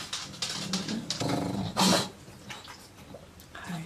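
A low, growl-like vocal sound starting about a second in and ending in a single sharp, loud bark-like cry, followed by quiet.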